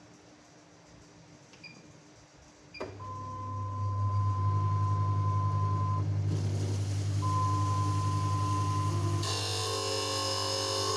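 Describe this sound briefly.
Supore LE-520 automatic lens edger starting its cycle: two short beeps and a click.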